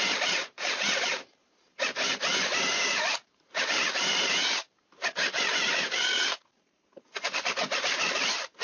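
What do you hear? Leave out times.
Cordless drill boring with a spiral wood bit into a wooden workbench leg, roughing out a through mortise. The motor's whine wavers with the load and runs in short bursts that stop and start, some of them a quick stutter of trigger pulses.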